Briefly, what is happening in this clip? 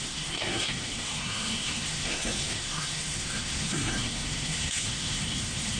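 Chicken pieces sizzling on a hot grill plate, with a few sharp clicks and scrapes of metal tongs against the plate and a stainless steel bowl as the pieces are lifted into teriyaki sauce. The pieces are partly stuck to the ungreased plate.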